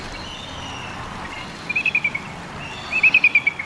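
Bald eagle calling: two rapid series of short, high chittering notes, each falling slightly in pitch, about one and a half seconds in and again, louder, about three seconds in.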